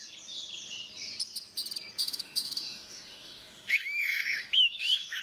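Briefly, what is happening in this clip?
Orange-headed thrush singing.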